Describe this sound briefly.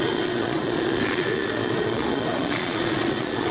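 Plastic bag-making machine with wicketer running.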